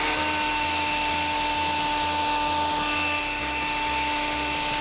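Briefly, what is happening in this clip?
Cordless handheld vacuum cleaner (the detachable handheld unit of an Electrolux Ergorapido ZB3423B) sucking up crumbs from a fabric sofa cushion.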